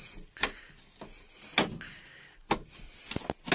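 Sliding side window of a VW Kombi camper van being opened by hand behind its mosquito screen: a series of sharp clicks and knocks from the pane and its frame, with a short scraping slide a little after one and a half seconds in.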